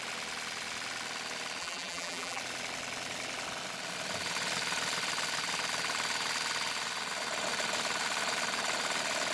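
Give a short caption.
Computerised embroidery machine stitching out satin stitches, a steady rapid needle chatter.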